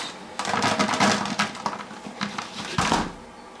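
Frozen army worms poured from one plastic bucket into another plastic bucket with a strainer basket, clattering as they fall for about two and a half seconds, with a sharper knock near the end of the pour.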